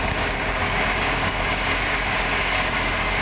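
Small launch boat's engine running steadily under way, with the rush of water along the hull.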